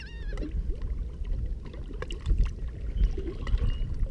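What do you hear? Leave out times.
Lake water sloshing and lapping at the side of a boat and around a hand held in the water as a largemouth bass is eased back in for release, under a steady low rumble of wind on the microphone.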